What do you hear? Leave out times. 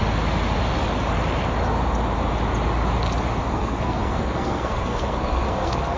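Steady outdoor background noise.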